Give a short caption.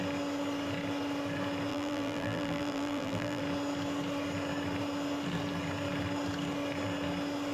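Electric hand mixer running steadily at one speed, its beaters whipping cream. The motor gives an even whine that holds the same pitch throughout.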